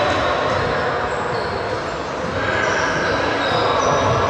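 Reverberant gym sound of a basketball game: a ball bouncing on the hardwood and short high sneaker squeaks over a steady haze of voices.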